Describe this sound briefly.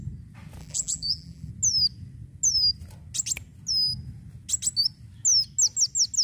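Sunbird (kolibri daun) calling over and over.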